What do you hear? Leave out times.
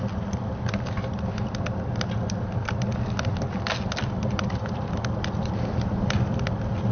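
Wood fire crackling inside a steel camping wood stove.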